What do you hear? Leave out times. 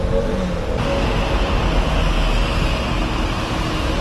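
City street traffic: cars driving past with a steady rumble of tyres and engines, one passing close.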